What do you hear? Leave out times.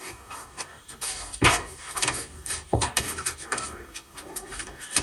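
Hands rubbing and knocking against the stainless steel drum and parts inside a Bosch tumble dryer: irregular scrapes and soft clicks.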